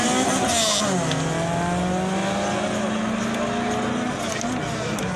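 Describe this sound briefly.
A turbocharged Daewoo Tico and a Peugeot 106 drag racing. Both engines are revved while staged at the line.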